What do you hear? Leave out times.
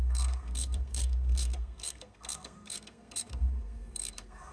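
Ratchet wrench clicking in spurts as it turns a socket on an extension, tightening the bolt of an A/C line fitting at the condenser. Bursts of low rumble come and go underneath.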